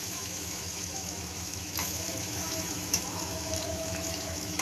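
Eggplant strips frying in hot oil in a metal kadai, a steady sizzle, nearly done. A couple of sharp clicks come about two seconds in and near the end.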